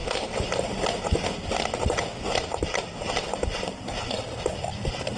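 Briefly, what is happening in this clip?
A dog walking across a wooden floor, its claws and paws making sharp clicks and taps.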